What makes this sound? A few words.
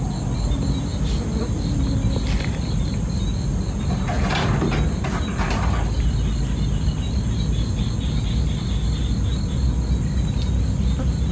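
insects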